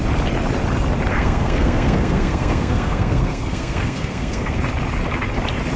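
Wind buffeting an action camera's microphone as an Audax enduro mountain bike rolls fast downhill on a wet dirt road, with tyre noise and a few small clicks and rattles from the bike.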